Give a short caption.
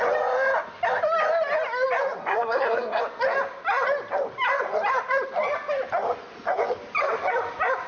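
A pack of bear hounds baying and barking in bursts at a treed or bayed black bear.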